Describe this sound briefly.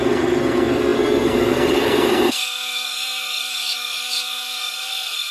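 Wood lathe spinning an ash spindle blank.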